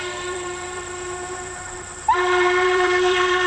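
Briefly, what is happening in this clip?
Steam locomotive whistle blowing a series of long blasts with short toots between them, each blast sagging in pitch as it shuts off: the warning whistle for a grade crossing.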